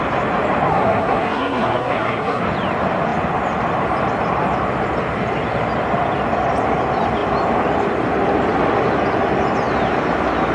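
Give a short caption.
Distant freight train of loaded car-carrier wagons, hauled by a class 253 Bombardier Traxx electric locomotive, rolling past with a steady noise of wheels on rails.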